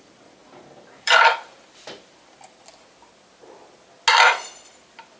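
A metal spoon knocks against a pan twice, about three seconds apart, each knock ringing briefly, with a few faint taps between as filling is spooned into a pepper.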